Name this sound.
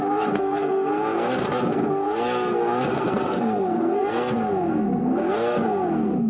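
car engine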